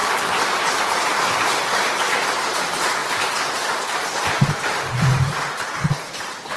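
A congregation applauding, the clapping slowly dying away and stopping just before the end.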